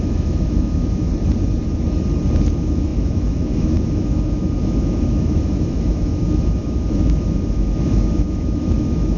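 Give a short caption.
Cabin noise of a Boeing 737-500 climbing after takeoff, heard inside the cabin over the wing: a loud, steady low rumble from its CFM56-3 turbofan engines and the rushing air.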